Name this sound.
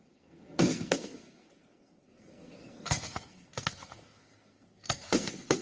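fireworks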